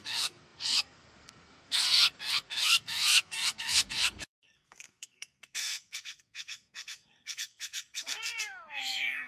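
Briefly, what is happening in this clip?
Drongo calls.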